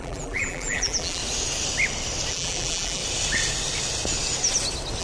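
Small birds chirping throughout, short high chirps and quick falling twitters, over a low steady background. A soft hissing rustle joins in from about a third of the way through until near the end.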